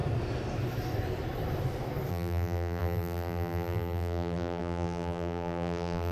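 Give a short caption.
JR electric commuter train running along the platform, a steady loud rumble of wheels on rail with no let-up.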